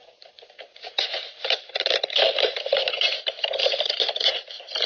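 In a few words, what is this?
keyboard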